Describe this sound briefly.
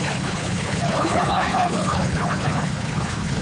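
Engine of an open-sided park tour bus running as it drives, a steady low drone whose pitch shifts up and down a few times. Voices of passengers are heard over it now and then.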